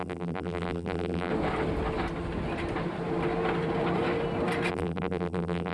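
Vintage electric tram running along the track, its motors giving a steady hum over the rumble of the wheels, with scattered clicks from the rails.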